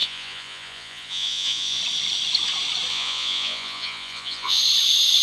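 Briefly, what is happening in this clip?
A scuba diver breathing through a regulator underwater.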